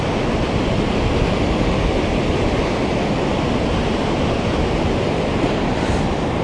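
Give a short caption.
Steady rushing noise of a flowing river's current, even and unbroken.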